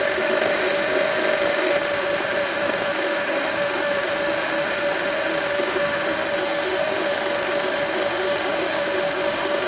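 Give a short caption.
Myford lathe running steadily with its spindle turning at about 640 rpm: an even motor-and-drive hum with a steady whine.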